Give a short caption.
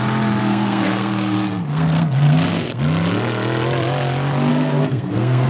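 Mega truck engine revving up and down over and over under load on the dirt course.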